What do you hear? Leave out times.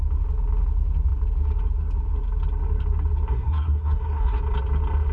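ATV engine running steadily on a trail ride, under a heavy low rumble, with scattered rattles and knocks throughout.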